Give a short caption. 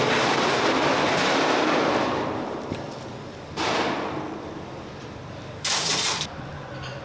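Clatter of dishes and utensils.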